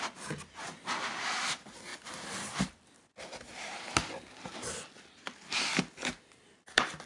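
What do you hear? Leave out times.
Foam packing pieces being pulled and scraped out of a cardboard box.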